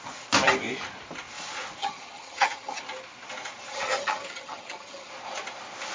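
Knocks and clatter of a metal computer chassis and plastic parts being lifted and handled, the loudest knock just under half a second in, with a few lighter knocks after.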